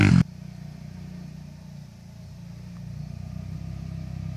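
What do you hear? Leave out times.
Motocross dirt bike engines revving and pulling on a dirt track, the sound swelling and fading as bikes ride past.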